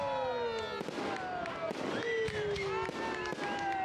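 Aerial firework shells bursting in quick succession, sharp bangs about two a second with crackling between them. Long, slowly falling tones run underneath.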